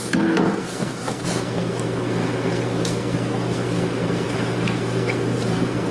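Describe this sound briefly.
Burger-kitchen work.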